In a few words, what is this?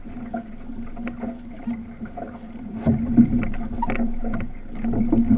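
canoe paddling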